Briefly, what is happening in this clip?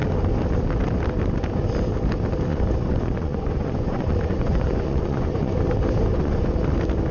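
Steady wind rush buffeting the camera microphone on a road bike riding at about 50 km/h, with road rumble underneath.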